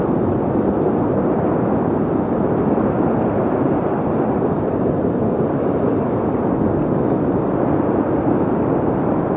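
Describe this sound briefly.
Steady rush of high floodwater pouring through a dam and running fast downstream, an even noise that does not let up.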